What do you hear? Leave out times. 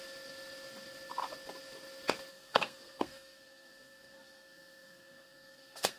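Chopped onions and chana daal frying in hot oil in a wok, with a metal spoon stirring and clicking against the pan.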